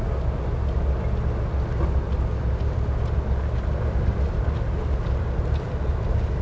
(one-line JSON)
{"title": "berlin, plänterwald: spreeufer, steg - coal freighter passing", "date": "2014-01-26 16:20:00", "description": "a coal freighter is arriving fron teh south-east germn lignite region. the ice on river Spree isn't yet thick enough for requiring an icebreaker, so these transporters open up the waterway by themself.\n(SONY PCM D50, DPA4060)", "latitude": "52.47", "longitude": "13.49", "altitude": "31", "timezone": "Europe/Berlin"}